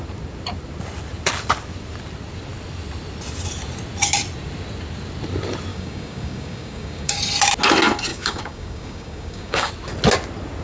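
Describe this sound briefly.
Scattered knocks, clicks and clinks of hard camping gear being handled and set down.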